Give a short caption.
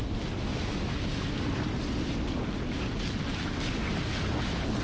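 Strong wind buffeting the microphone of a GoPro aboard a Hobie 16 catamaran under sail. A loud, steady, low rumble runs with a hiss of water and spray over it and no let-up.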